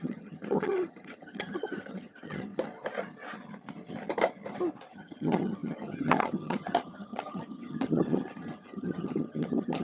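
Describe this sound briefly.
Hard plastic clicks and knocks as a stacking plastic vegetable container and its snap-on lid are handled and set down.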